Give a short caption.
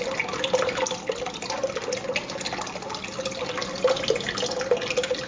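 Water pouring steadily into a small goldfish pond, splashing and trickling without a break, with a wavering mid-pitched tone running under the splash.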